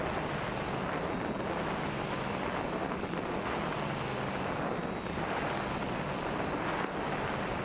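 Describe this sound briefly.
DJI F550 hexacopter's six electric motors and propellers droning while it hovers, heard from the onboard camera; the hum wavers in pitch as the motors keep adjusting against the wind. Wind rushes over the microphone, and a thin high whine holds steady.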